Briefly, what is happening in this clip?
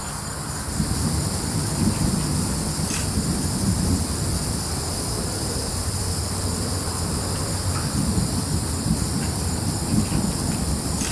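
Steady, high-pitched chorus of crickets and other evening insects.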